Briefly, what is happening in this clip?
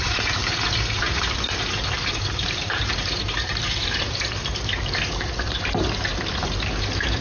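Flour-dredged chicken pieces deep-frying in hot oil: a steady sizzle and crackle that starts as the first piece goes in. A few sharp clicks stand out.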